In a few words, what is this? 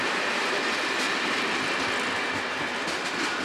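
train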